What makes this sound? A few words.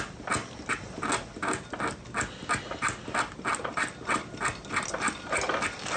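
hobby knife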